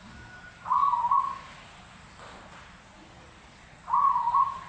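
Zebra dove (perkutut) cooing: two short, rolling coo phrases about three seconds apart.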